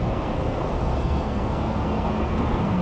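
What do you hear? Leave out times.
Steady city road traffic.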